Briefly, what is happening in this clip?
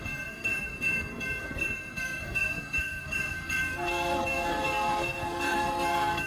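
BNSF diesel freight locomotives rumbling as the train approaches.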